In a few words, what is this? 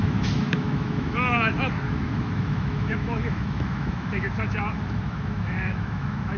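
soccer ball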